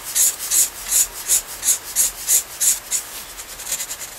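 Felt-tip marker scratching back and forth on sketch-pad paper, colouring in an area in quick, even strokes about three a second. The strokes grow fainter after about three seconds.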